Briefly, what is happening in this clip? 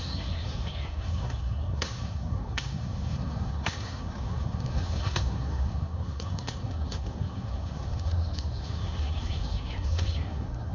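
Hatchet chopping into a thin green sapling near its base.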